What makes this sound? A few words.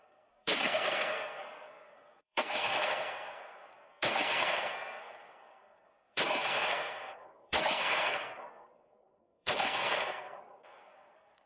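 rifle gunshot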